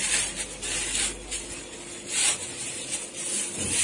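Soft rustling and rubbing in a few short, irregular bouts, from hands handling things at a kitchen counter.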